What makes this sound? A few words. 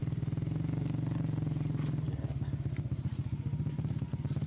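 engine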